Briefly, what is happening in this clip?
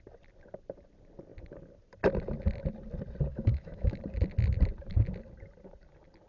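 Close, irregular splashing and sloshing of river water with knocks and rubbing from fishing tackle being handled by the microphone.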